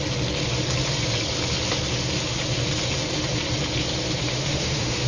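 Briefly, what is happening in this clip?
Crab legs and shellfish sizzling steadily as they fry in oil in a wok.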